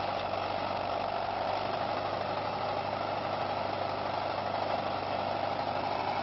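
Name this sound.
tractor engine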